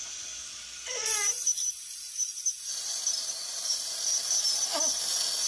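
Ultrasonic dental scaler working on the teeth during a cleaning: a steady high whine that starts about half a second in and stops just before the end, over the hiss of water spray and suction. The patient makes a short vocal sound about half a second in and again near the end.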